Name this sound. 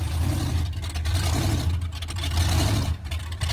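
truck engine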